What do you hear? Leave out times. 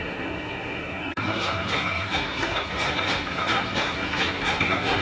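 Danish steam tank locomotive 656 and its coaches drawing past along a station platform: steam hiss and a fast rattle of wheels and coaches, with a steady high squeal running under it and the whole getting louder.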